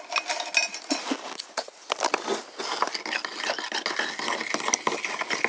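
Wooden craft stick stirring and scraping thick paint inside a small plastic paint bottle: a steady run of small clicks and scrapes.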